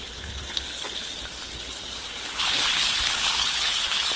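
Panfish fillets sizzling in melted butter in a frying pan on a propane camp stove, a steady hiss that gets louder about two and a half seconds in.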